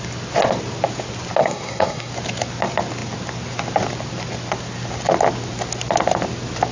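Dwarf hamster gnawing on a carousel chew toy: irregular sharp clicks and crunches, some in quick clusters, over a low steady hum.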